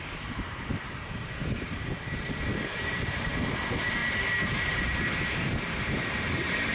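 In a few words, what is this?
jet airliner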